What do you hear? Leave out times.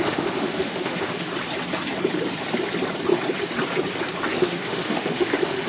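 Running water trickling steadily.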